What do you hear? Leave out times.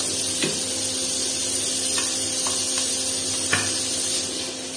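Kitchen tap running into a sink while things are rinsed under the stream. The water's hiss swells in stretches as the stream strikes what is held under it, with a few light knocks against the sink.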